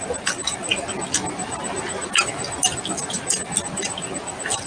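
Mouth chewing sticky palitaw rice cake with peanuts, giving scattered soft wet clicks and smacks at an uneven pace, a few sharper ones after the halfway point.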